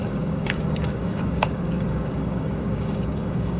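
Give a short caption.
A steel spoon stirring sliced onions and thick curd for onion raita in a steel bowl: soft wet squelching with a few light clicks of the spoon against the bowl, over a steady low hum.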